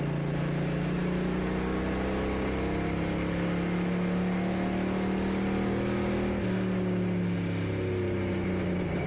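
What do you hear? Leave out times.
Race car engine heard from inside the car while it laps a short oval.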